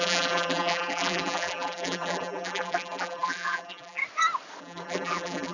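Small waves breaking and washing up a pebble beach, loudest in the first half. A few short high-pitched cries come about three and a half to four and a half seconds in.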